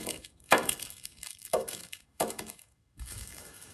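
Individually wrapped candies dropped one after another onto a cloth placemat, their plastic wrappers crinkling: four short crinkles in under three seconds, then a softer rustle near the end.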